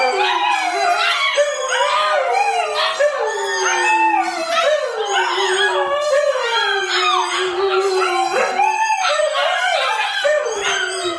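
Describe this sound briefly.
Siberian huskies, adults and puppies, howling together in a chorus of overlapping howls that glide up and down in pitch without pause.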